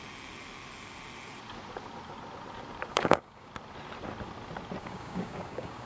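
Walking footsteps and camera-handling noise in a hard-walled marble hall, with small scattered knocks over a faint hum that fades out after about a second and a half. A brief loud clatter sounds a little after three seconds.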